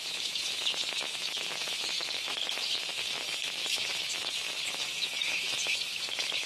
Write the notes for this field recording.
Ice from glacier melting in lagoon. Recorded with two hydrophones